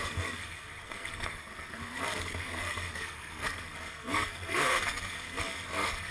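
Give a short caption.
Kawasaki dirt bike engine under hard riding.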